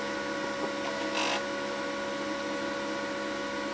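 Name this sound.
floppy drive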